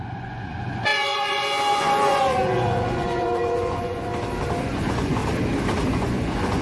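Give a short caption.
A passenger train running through at speed.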